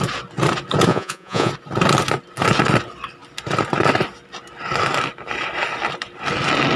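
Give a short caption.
Serrated bread knife sawing back and forth through a crusty sourdough loaf.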